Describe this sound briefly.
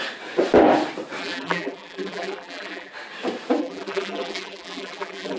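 Heavy breathing and straining of two grapplers rolling on foam mats.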